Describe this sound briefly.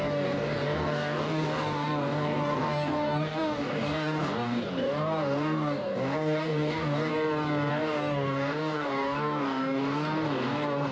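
Several enduro motorcycle engines revving hard and unevenly as they are worked up a steep, loose gravel climb, their pitches overlapping and swinging up and down all the time.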